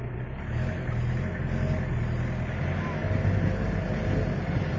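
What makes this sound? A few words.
vehicle engine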